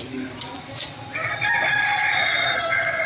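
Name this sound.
rooster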